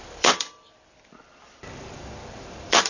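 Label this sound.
air rifle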